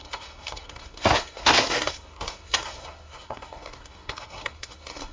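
Handling noise as a plastic toy foam-dart blaster is pulled from its packaging: scattered clicks and rustles of plastic and packaging, with two loud knocks or rustles about one and one and a half seconds in.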